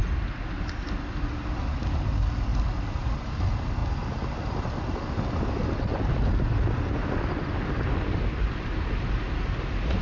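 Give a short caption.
Car driving along a road: steady low rumble of wind noise on the microphone mixed with tyre and road noise.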